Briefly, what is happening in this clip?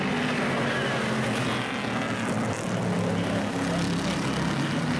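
A pack of hobby-class pickup race trucks running around an oval track, their engines blending into loud, steady engine noise that swells and fades a little as they pass.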